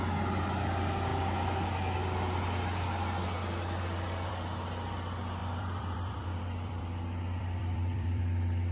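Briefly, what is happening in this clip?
Steady low rumble of a train, with a few faint tones slowly falling in pitch.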